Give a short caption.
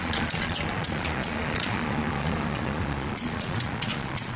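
Ratchet tie-down strap being cranked tight by hand.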